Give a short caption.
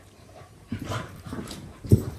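Two wheaten terriers, an adult and a puppy, play-fighting: an uneven scuffle of paws and bodies bumping on carpet, mixed with short dog noises.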